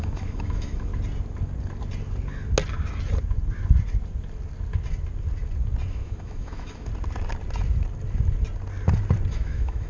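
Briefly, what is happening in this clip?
Bicycle ride heard from a bike-mounted camera: wind rushing over the microphone and tyre noise on asphalt, with scattered clicks and rattles.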